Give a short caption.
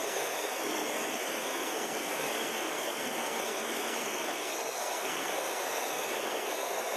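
Steady jet engine and airflow noise inside the cockpit of a Snowbirds CT-114 Tutor flying in formation: an even rushing noise with a high whine that wavers up and down.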